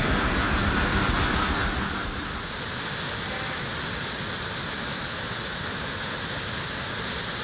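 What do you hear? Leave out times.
Fast-flowing floodwater in a swollen river rushing and churning as a steady, unbroken noise.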